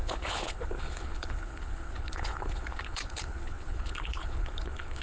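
Eating sauced chicken feet close to a clip-on microphone: a bite about half a second in, then wet chewing with scattered short mouth clicks.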